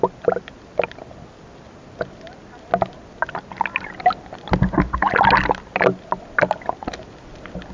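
Underwater sound picked up by a camera held below the sea surface: scattered sharp clicks and knocks, with a louder stretch of churning water and deep rumble around five to six seconds in.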